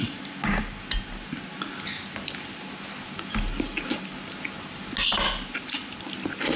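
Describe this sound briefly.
Eating at a table: chewing, a plastic bottle being handled and capped, and a metal spoon clinking and scraping in a ceramic bowl, with scattered sharp knocks.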